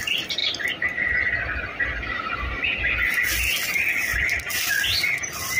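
White-rumped shama singing from the trees: a steady run of short, varied whistled and chirped notes.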